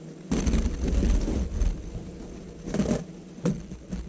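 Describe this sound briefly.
Wooden blocks knocking and clattering on a workbench, a dozen or so irregular knocks, as the weights on a freshly glued-up panel are lifted off and stacked.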